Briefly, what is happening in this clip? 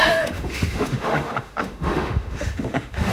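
A pet animal's sounds.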